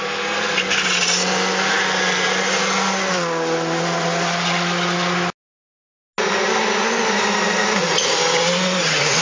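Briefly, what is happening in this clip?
Rally cars passing at speed one after another, engines revving high and dropping with each gearshift.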